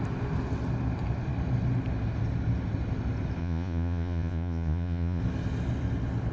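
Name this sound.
engine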